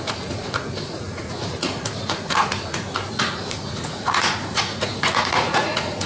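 Light, irregular clicks and taps of a metal mesh sieve and a wooden spoon knocking against a metal mixing bowl as flour is sifted into cake batter and stirred in. The taps come faster and in quick clusters in the second half.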